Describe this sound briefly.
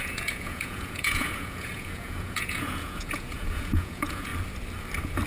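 Roller hockey play heard from a goalie's helmet-mounted GoPro: inline skate wheels rolling on a concrete rink, with a few sharp clacks of sticks and the plastic ball.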